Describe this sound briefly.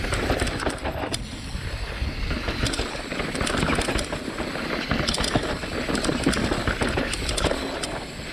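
Santa Cruz Bronson mountain bike ridden down a rocky technical trail: tyres grinding over rock and dirt, with the bike rattling and clattering at every hit and wind rushing over the microphone.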